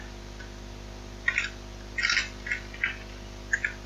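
Computer keyboard keystrokes: a quick run of faint clicks starting about one and a half seconds in, as a line of code is typed, over a faint steady hum.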